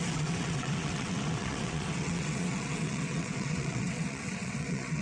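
A steady, low mechanical hum and rumble, with a faint click about a second in.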